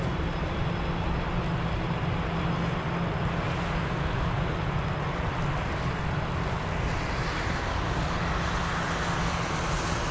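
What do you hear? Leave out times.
Steady distant jet rumble of an Emirates Airbus A380-800 on landing approach, with a faint high whine over it through the first part.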